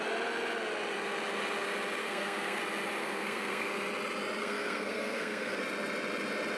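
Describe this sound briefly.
Radio-controlled model vehicle running: a steady engine-like hum whose pitch wavers up and down as it drives.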